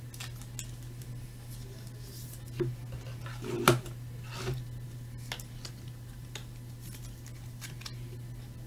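Light handling noise of a trading card and a clear plastic card holder: small clicks and rustles, with a sharper clack about three and a half seconds in, over a steady low hum.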